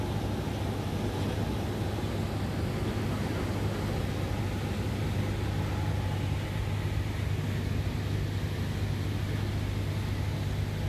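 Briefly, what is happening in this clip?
Cessna 172's four-cylinder Lycoming piston engine and propeller heard from inside the cabin: a steady, loud drone with a low hum over airflow noise during a descending approach.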